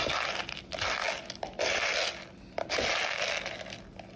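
Dry Peruvian beans being raked through by hand, rustling and clattering in four bursts about a second apart.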